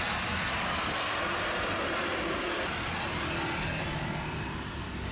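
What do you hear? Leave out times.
Jet airliner noise.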